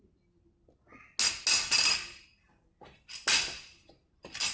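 A light steel barbell clanking as it is set down and shifted on a rubber gym floor: a quick cluster of three sharp metallic clinks with a short ring about one and a half seconds in, then two more single clinks.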